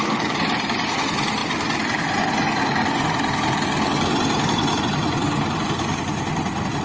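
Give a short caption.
Fiat 480 tractor's three-cylinder diesel engine running steadily under load while driving a front-mounted wheat reaper.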